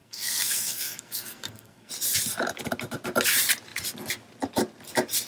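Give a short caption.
Patterned paper and cardstock rustling and scraping under the hands as a paper mat is slid into place on a cardstock flap and pressed down.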